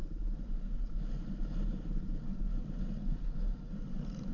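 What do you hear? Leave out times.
Dirt bike engine running with a steady low rumble.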